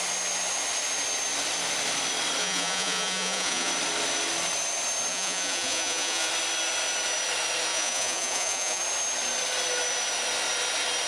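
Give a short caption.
Magnetic drill press motor running under load while drilling a hole into a steel post.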